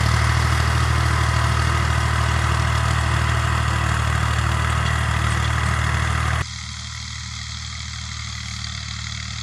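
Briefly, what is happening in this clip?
Al Ghazi 65 HP tractor's diesel engine running steadily under load while pulling a rotavator through dry soil.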